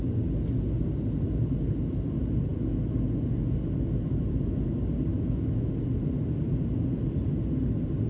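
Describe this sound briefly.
Steady low rumble inside the cabin of a Boeing 737-900 on approach with its flaps extended: engine and airflow noise, unchanging throughout.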